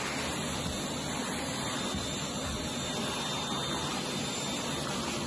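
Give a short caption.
Dyson cordless stick vacuum running steadily as it is pushed over a laminate floor: an even motor rush with a faint high whine on top.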